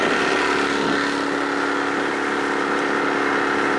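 A 1956 Johnson 30 hp two-stroke outboard running steadily at full throttle, over the hiss of the wake along the hull. The motor runs well but the boat will not plane, which the owner blames on a worn propeller.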